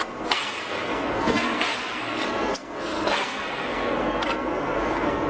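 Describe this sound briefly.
Long wool scarf knitting machine running: a dense, steady mechanical clatter.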